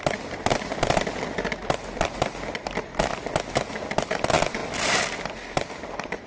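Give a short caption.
Three 20-shot consumer fireworks cakes firing together.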